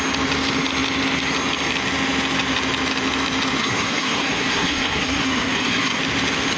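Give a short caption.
Electric mixer running steadily, its beaters whisking batter in a stainless steel bowl: a constant motor hum over a whirring rush.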